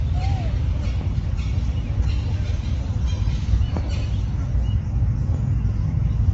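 Outdoor ambience of a forest floor: a steady low rumble with faint rustling, and a few faint, short bird-like chirps, one a small rising-and-falling call about half a second in.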